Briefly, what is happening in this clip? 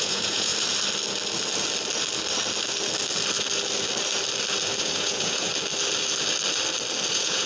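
Stick (SMAW) welding arc burning an E6013 rutile electrode on mild steel: a steady crackle and hiss that runs without a break.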